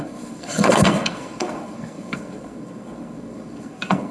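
One kick of the Yamaha YZ125's kickstarter about a second in, spinning the two-stroke single over with its spark plug out and grounded on the cylinder head to test for spark. A few light clicks of the lever and parts follow, the last one near the end.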